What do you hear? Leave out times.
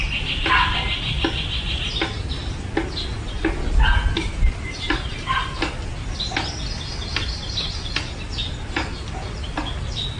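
Many wild birds calling.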